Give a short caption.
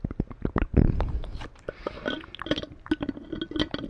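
ASMR mouth sounds and tapping: a dense run of rapid clicks and crunchy taps, with a faint ringing tone under them in places.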